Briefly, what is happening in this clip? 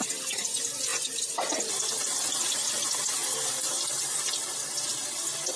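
Pakoras deep-frying in hot ghee in a karahi: a steady sizzle with scattered pops and crackles.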